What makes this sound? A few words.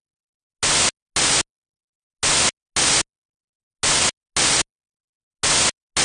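static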